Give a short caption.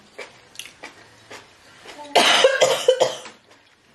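A woman coughing in two fits.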